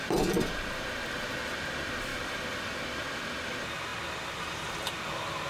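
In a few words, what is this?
tableware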